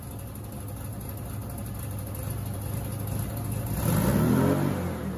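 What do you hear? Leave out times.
Turbocharged air-cooled VW Beetle flat-four engine idling and revved in four short throttle blips.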